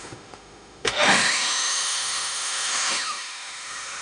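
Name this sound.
mitre saw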